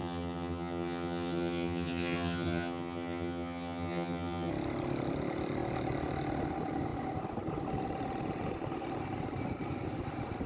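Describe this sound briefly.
Motorcycle engine running steadily at riding speed, heard from the rider's seat with road noise.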